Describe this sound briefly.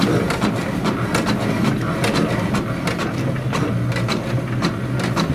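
HP DeskJet 2130 inkjet all-in-one printing a copy: the print carriage shuttles back and forth with rapid clicking as the sheet feeds through.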